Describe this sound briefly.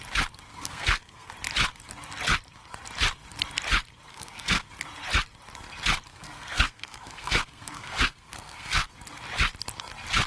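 Dishwasher wash cycle heard from inside the machine.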